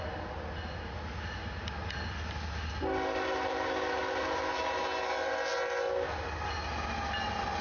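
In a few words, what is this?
freight train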